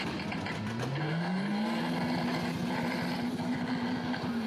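A drag car's engine revved on the start line before launch: the revs climb over about a second, hold steady for a couple of seconds, then begin to drop near the end.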